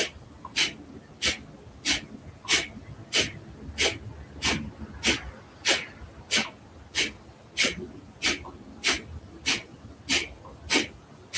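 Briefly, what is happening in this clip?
Kapalabhati breathing.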